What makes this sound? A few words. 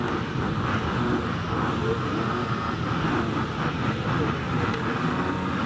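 motocross bikes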